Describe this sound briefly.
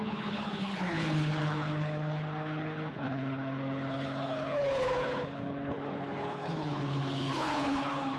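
Prototype race cars accelerating hard up the straight: the 1991 Jaguar XJR-16's turbocharged 3.5-litre V6 and another prototype running one behind the other.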